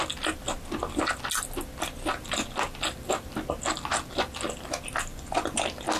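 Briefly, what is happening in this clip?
Close-miked chewing of croaker.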